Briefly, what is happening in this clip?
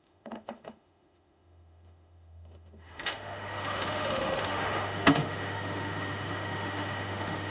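A few light clicks from pieces handled on a workbench.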